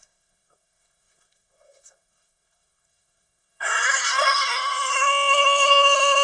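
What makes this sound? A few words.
rooster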